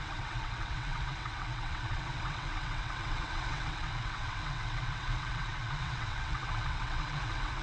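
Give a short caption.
Airflow rushing over the microphone of a hang glider in flight, a steady low rumble.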